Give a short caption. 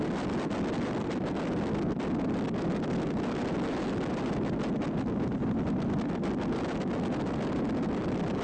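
Aviat Husky A-1B's Lycoming engine and propeller running steadily as the plane rolls on grass sod, with wind buffeting a microphone mounted outside under the fuselage.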